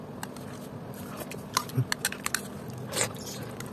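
Someone eating soup with a plastic spoon: faint chewing with scattered soft clicks of the spoon against the bowl, one a little louder about three seconds in.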